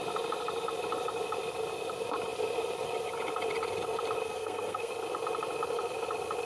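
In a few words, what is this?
ambience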